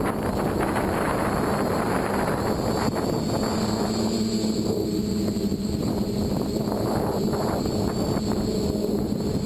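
Dead Cat 450 quadcopter's motors and propellers humming steadily, heard through the onboard camera, with wind rushing over its microphone. The hum stands out more clearly from about three and a half seconds in.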